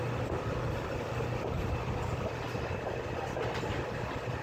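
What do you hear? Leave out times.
Steady low machinery hum over a constant noisy background, with a few light metallic clicks as the hydraulic cylinder gland and parts are handled.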